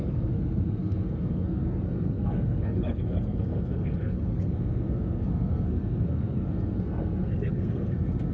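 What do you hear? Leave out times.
Airbus A320 cabin noise: a steady, low-heavy rush of jet engines and airflow heard from a window seat.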